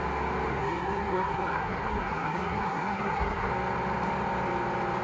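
High-pressure drain jetter running steadily at a constant pitch while its hose is fed down a blocked sewer drain to blast out grease.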